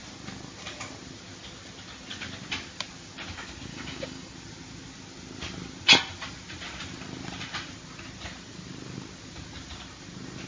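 Domestic cat purring steadily, a soft low rumble. Faint scattered ticks run through it, and one sharp click comes about halfway through.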